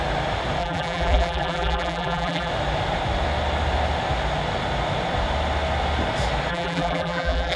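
Electric heat gun blowing hot air in a steady rush, softening plastic tubing so it can be bent. It cuts off suddenly near the end.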